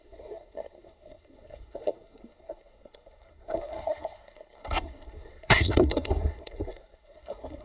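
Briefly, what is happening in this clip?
Underwater sound recorded by a night spearfisher's camera.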